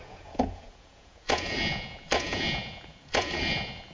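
Rifle shots fired about one a second: three loud, sharp reports, each followed by a short fading metallic ring from steel targets being hit. A fainter crack comes about half a second in.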